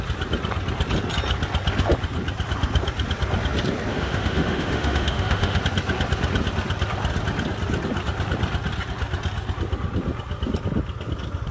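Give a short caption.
Công nông farm truck's single-cylinder diesel engine chugging steadily as the truck hauls a load of broken brick, a fast even knock of firing strokes.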